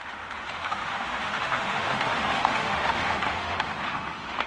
Sound effects > Vehicles
an electric vehicle driving by